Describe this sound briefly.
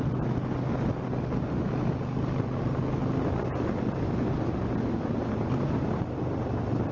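2013 Harley-Davidson Sportster 72's air-cooled 1200 cc V-twin engine running steadily while riding, with wind rushing over the helmet microphone.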